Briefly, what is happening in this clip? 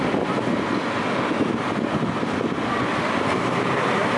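Farm tractor engine running hard under full load while dragging a pulling sled, a dense, steady rapid pulsing of the exhaust.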